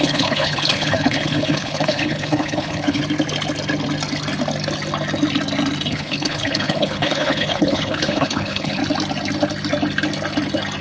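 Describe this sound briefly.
Water pouring from the hydroponic tower's outlet pipe into the catfish bucket below, a steady splashing stream, over a low steady hum.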